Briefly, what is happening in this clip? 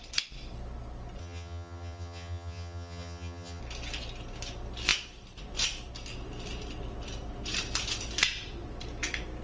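Plastic Transformers One-Step Drift figure flipped open and shut like a butterfly knife.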